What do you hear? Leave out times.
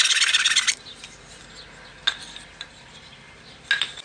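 Workshop tool noise in short stop-start bursts, among them a hacksaw cutting through a wooden dowel, with other hand- and power-tool work between.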